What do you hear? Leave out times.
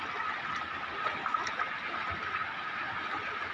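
Floodwater flowing steadily over a submerged road and spreading across flooded paddy fields: an even wash of running water.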